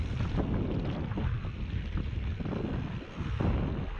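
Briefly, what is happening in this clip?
Wind buffeting the microphone and tyre rumble from a mountain bike riding fast down a dirt forest trail, with irregular knocks and rattles as the bike goes over bumps.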